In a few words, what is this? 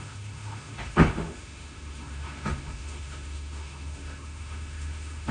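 dishes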